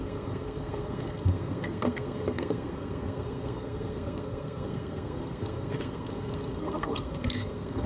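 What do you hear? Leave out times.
Steady whirring background hum, with scattered small clicks and rustles from hands handling a plastic toy leg and white electrical tape.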